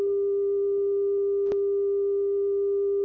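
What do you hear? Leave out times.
Videotape line-up tone that accompanies colour bars.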